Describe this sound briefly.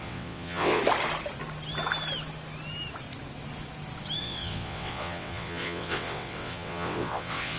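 A hooked tambacu thrashing at the water's surface while being fought.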